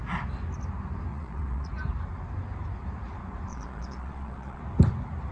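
Steady low outdoor rumble with a few faint bird chirps. About five seconds in comes a single sharp thud of a football being struck.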